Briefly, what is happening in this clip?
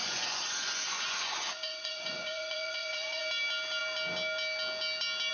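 Narrow-gauge steam locomotive (Durango & Silverton No. 486, a 2-8-2) getting under way.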